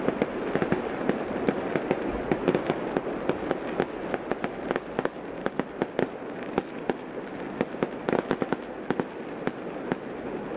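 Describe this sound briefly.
Fireworks crackling: a dense, unbroken stream of sharp pops and snaps over a steady rushing noise.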